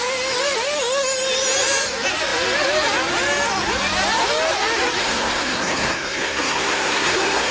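Several nitro RC off-road race cars running together, their small two-stroke glow engines revving up and down and overlapping in a constant, shifting whine.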